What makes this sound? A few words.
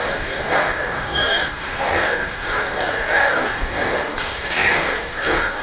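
breathing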